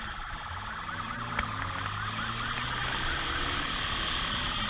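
Police motorcycle siren sounding in a fast rising-and-falling warble, with the pursuing motorcycle's engine running underneath at speed.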